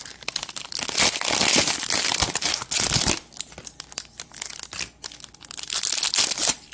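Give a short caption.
Foil wrapper of a Panini Prizm basketball card pack being torn open and crinkled by hand, in irregular bursts of crackling.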